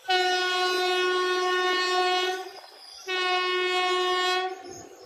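Horn of a WAP-4 electric locomotive sounding two steady single-pitch blasts, a long one of about two seconds and then a shorter one.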